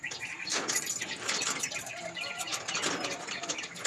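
Keys jangling and metal clicking as the padlock at the bottom of a steel roll-up shutter is unlocked, with one sharp clack a little under a second in.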